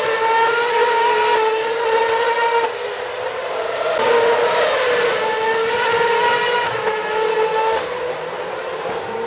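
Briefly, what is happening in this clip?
2010 Formula One cars' 2.4-litre V8 engines at high revs, car after car accelerating past. The pitch climbs in steps and drops back over and over, the upshifts and downshifts of cars pulling out of a slow corner and braking into it.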